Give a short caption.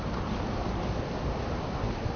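Tropical-storm wind.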